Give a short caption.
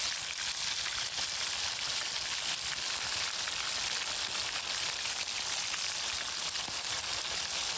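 Hot oil sizzling steadily as pieces of tekukur (spotted dove) deep-fry, a constant hiss with fine crackling.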